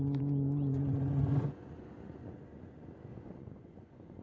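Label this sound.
vehicle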